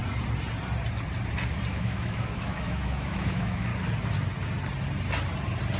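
Outdoor street ambience: a steady low rumble, with a faint click about five seconds in.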